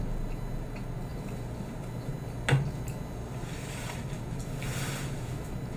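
Plastic lunchbox tray and lid being handled: a sharp click about two and a half seconds in, a few lighter ticks, and brief light rustles of plastic.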